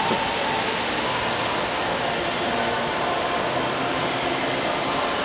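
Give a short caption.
Steady rushing hiss of water being circulated and spun through tall clear tornado water columns.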